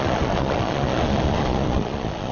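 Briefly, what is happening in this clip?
Wind rushing over the microphone, a loud steady noise.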